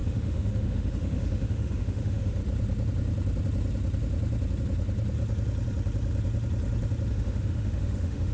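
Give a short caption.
Can-Am Renegade 800 ATV's V-twin engine running steadily at low revs.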